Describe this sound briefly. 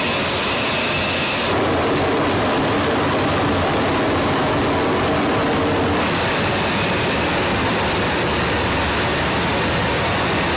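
A-10 Thunderbolt II's TF34 turbofan engines running on the ground.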